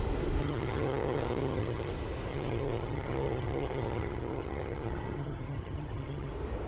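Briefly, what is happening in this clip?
Airbus A330-323 airliner on final approach.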